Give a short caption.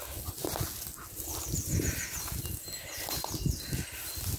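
Woodland birds calling, with short high chirps and call phrases scattered through, over intermittent low rumbling on the microphone and a few sharp clicks.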